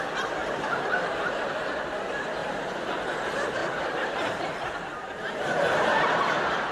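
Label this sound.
audience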